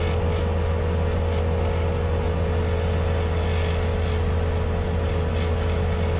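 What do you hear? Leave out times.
Bobcat S250 skid-steer loader's diesel engine running steadily under load as the bucket pushes snow, heard from inside the cab: a constant low drone with a steady whine above it.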